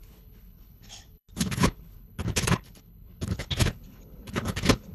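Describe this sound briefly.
Hammer tapping small nails into the back panel of a flat-pack IKEA Knoxhult cabinet.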